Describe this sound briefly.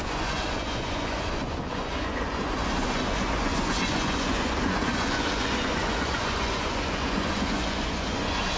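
A freight train of loaded trash cars rolling past close by: a steady, loud rumble and clatter of steel wheels on the rails.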